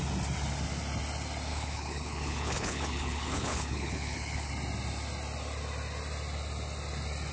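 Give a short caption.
LKT forestry skidder's diesel engine running steadily under way.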